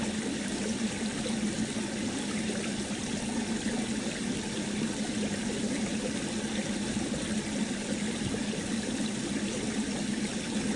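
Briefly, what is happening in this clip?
A steady rushing noise, like running water, with a low hum beneath it.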